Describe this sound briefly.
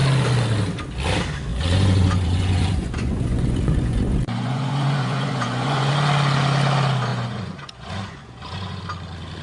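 Jeep CJ rock crawler's engine under hard load climbing a steep rock hill.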